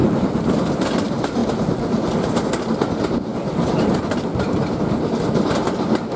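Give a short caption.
A steam-hauled passenger train running along the line, heard from the carriage window: a steady rumble of the coaches' wheels on the rails, with scattered clicks over the rail joints.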